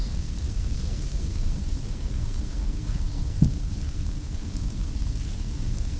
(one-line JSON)
{"title": "Green Ln, Malton, UK - under a hedge ... wind ... snow showers ...", "date": "2021-04-11 08:08:00", "description": "under a hedge ... wind ... snow showers ... xlr SASS to Zoom H5 ... bird calls ... crow ... yellowhammer ... skylark ... pheasant ... buzzard ... taken from unattended extended unedited recording ...", "latitude": "54.12", "longitude": "-0.56", "altitude": "89", "timezone": "Europe/London"}